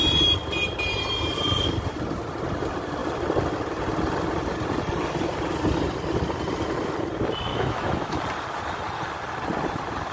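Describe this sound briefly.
Steady road and traffic noise heard from a moving vehicle on a town street, with wind buffeting the microphone.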